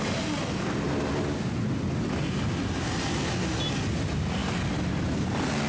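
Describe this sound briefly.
Many motorcycle and scooter engines running together, loud and continuous, with engines revving up and down.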